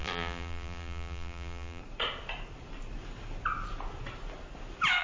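Short high squeaks and cries from a baby monkey and a dog wrestling in play, four in all, the loudest and longest a cry about four and a half seconds in.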